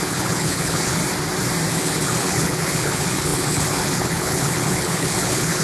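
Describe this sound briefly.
Steady hum and rushing air of spray-painting equipment, a constant machine drone under an even hiss, with faint flickers of air in the high range that come and go.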